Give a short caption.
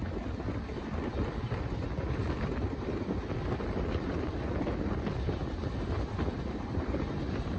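Passenger train running along the line, a loud steady rumble with wind rushing over the microphone.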